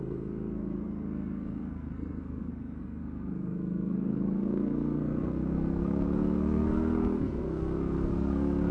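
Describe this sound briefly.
Triumph Scrambler 1200's parallel-twin engine under way, rising and falling in pitch as it pulls and eases off.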